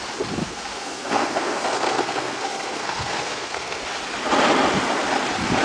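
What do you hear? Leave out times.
Snowboards scraping and sliding over packed snow, with wind buffeting the microphone.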